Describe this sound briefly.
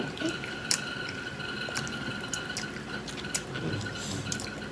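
Children slurping ramen noodles with wet, smacking mouth sounds and many short scattered clicks. A faint steady high-pitched hum runs underneath.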